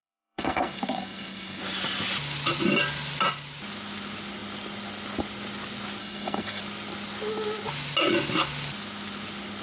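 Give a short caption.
A silicone spatula stirring a dry mix of rolled oats, rice and flour in a stainless steel bowl, with a grainy rustle and irregular sharper scrapes against the bowl.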